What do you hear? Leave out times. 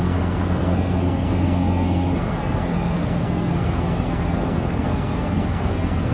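Light high-wing aircraft's engine and propeller heard from inside the cockpit in flight: a steady drone with a strong low hum and rushing noise.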